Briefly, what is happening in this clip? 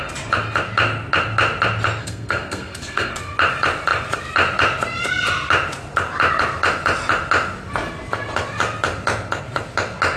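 Broad-bladed kitchen knife rapidly mincing garlic on a thick wooden chopping board.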